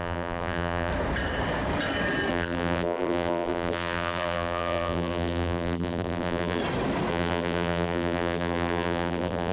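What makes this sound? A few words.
freight train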